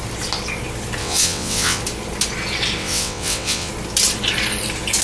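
Irregular light clicks, taps and short crinkly rustles of hands handling and arranging lemon pieces on the fish, with a sharper click about a second in and a small flurry near the end.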